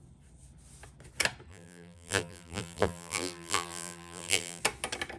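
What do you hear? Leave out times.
Channel-lock pliers clicking and clanking against a tight factory Piaggio oil filter as it is worked loose by hand.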